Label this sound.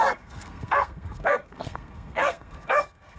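dog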